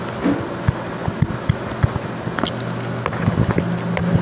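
A handful of light, separate clicks and taps from a stylus writing on a pen tablet, spaced irregularly.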